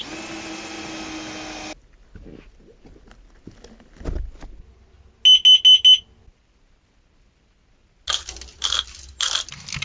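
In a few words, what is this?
CO detector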